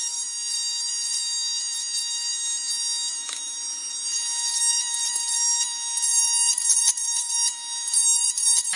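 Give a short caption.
Cordless oscillating multi-tool with a plunge-cut blade running as it cuts away the inside of a plastic battery-pack top.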